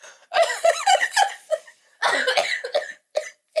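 A woman laughing hard in short bursts, breaking into coughs about halfway through.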